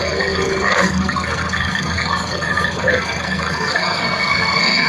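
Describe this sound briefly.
Diesel engines of a wheeled excavator and a Massey Ferguson 375 tractor running steadily, with a high whine that comes and goes while the excavator works.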